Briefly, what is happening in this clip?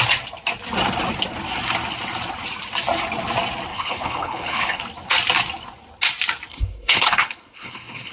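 Ice water sloshing in a chest freezer as it is stirred, with loose ice chunks knocking together and several sharp knocks.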